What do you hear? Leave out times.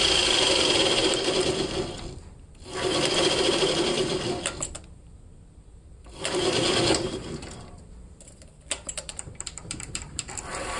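Small benchtop metal lathe spinning up and running with a steady motor hum, a high whine coming and going while it turns a pool cue shaft.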